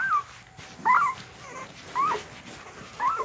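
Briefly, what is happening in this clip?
Golden retriever whimpering.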